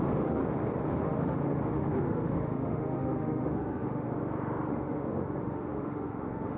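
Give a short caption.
Royal Enfield Meteor 350's single-cylinder engine running on the move under steady wind and road rush.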